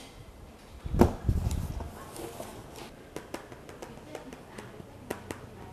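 Handling noise of a closed laptop being turned over in the hands: a dull thump a little under 1.5 s in, then light taps and clicks as fingers move over the lid.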